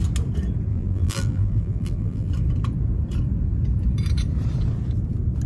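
Light clinks and taps of cups and utensils being handled, the loudest about a second in, over a low steady rumble.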